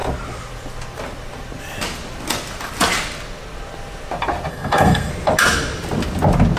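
Metal clicks and knocks from the DiamondBack HD bed cover's hinged panel and prop rod being worked by hand. A few faint taps come first, then two sharper clicks about four and a half and five and a half seconds in.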